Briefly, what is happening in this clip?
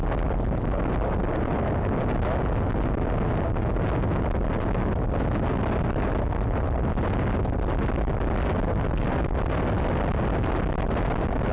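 Loud, steady wind rush on the microphone of a camera mounted on a racing bicycle at speed.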